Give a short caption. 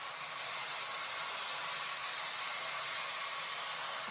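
Medical helicopter's turbine engines running steadily on the ground: a constant rushing hiss with faint high tones through it.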